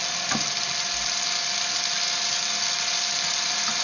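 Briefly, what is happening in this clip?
Cornstarch-coated ribbon fish frying in hot oil in a wok: faint crackling and sizzling that starts as the fish goes in and builds toward a steadier sizzle.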